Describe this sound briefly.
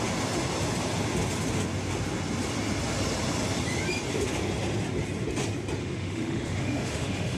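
A train passing close by on the rails.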